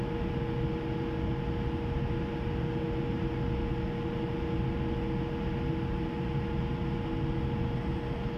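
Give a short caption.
Cabin noise inside a Boeing 787-8 taxiing: a steady hum and hiss with a few held tones.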